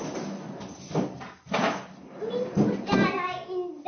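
A wooden spoon stirring stiff biscuit dough in a stainless steel mixing bowl, scraping round the metal and knocking against it several times, with a small child's voice in the second half.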